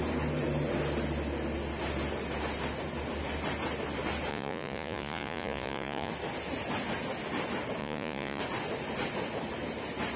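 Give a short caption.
Tejas Express coaches passing at speed: a steady rolling rush of steel wheels on rail with a rapid clickety-clack over the rail joints.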